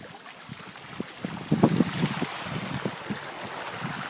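Floodwater splashing and rushing as a bicycle rides through a flooded street, with wind buffeting the microphone. A burst of low buffeting and splashing about two seconds in is the loudest part.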